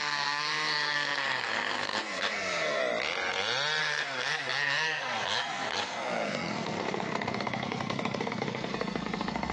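Maestro mini chainsaw cutting through a tree trunk, its engine note dipping and rising as the chain bites into the wood; for the last few seconds it runs steadily with the saw out of the cut.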